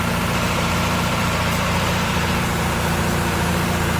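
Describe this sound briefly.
John Deere 2755 tractor's four-cylinder diesel engine running steadily while it pulls a fertilizer applicator through the soil, with a few short clanks from the implement along the way.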